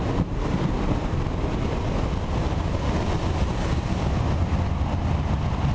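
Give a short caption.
Surf breaking on a boulder and black-sand beach, mixed with wind rumbling on the microphone: a loud, steady, deep noise.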